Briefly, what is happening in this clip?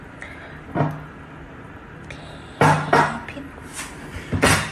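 A few sharp knocks and clatters of bottles being picked up and set down on a tabletop, a glass wine bottle and a plastic soda bottle among them.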